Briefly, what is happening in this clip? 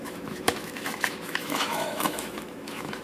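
Thin paperboard of a Kraft Dinner macaroni box being torn open by hand along its perforated flap: scattered small crackles and rips of the cardboard, with a few sharper snaps.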